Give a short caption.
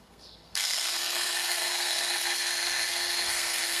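Handheld rotary tool with a sanding disc grinding a wooden boat-mold block into shape.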